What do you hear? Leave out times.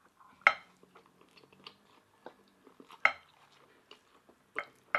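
Close-miked eating: chewing and crunching of black-bean instant noodles and crispy fried pork belly, with a scattering of sharp clicks from wooden chopsticks against a glass sauce bowl and plate.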